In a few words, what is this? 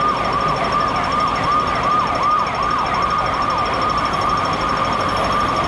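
siren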